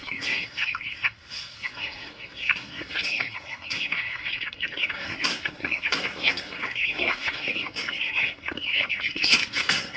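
A crowd of three-week-old meat chicks peeping constantly, many short high downward-sliding peeps overlapping. Sharp clanks and rattles of a wire dog crate being handled cut in now and then, the loudest about five and nine seconds in.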